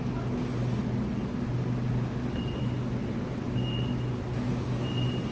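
Waratah double-deck electric train standing at an underground platform, its onboard equipment giving a steady low hum. From about two and a half seconds in, a faint short high beep repeats about every second and a quarter.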